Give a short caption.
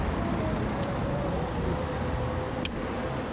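Steady road-vehicle noise.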